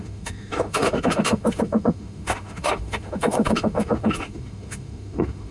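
A run of faint clicks and light metal taps in two quick clusters, with single sharper clicks between, from a desktop computer case's second side panel being opened.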